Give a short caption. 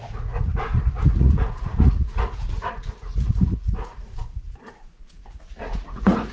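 A golden retriever panting as it moves through the house, with irregular thumps and rustling from the camera strapped to its back.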